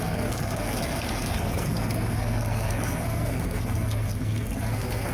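Water running onto a vinyl boat cushion as the mildew remover is rinsed off, a steady rushing over a low hum.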